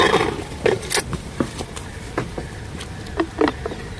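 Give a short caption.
Light handling noises: scattered sharp clicks and taps.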